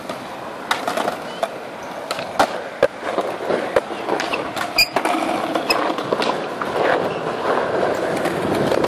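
Skateboard riding on smooth concrete: the wheels rolling, broken by a series of sharp clacks of the board hitting the ground. The rolling grows louder over the last few seconds.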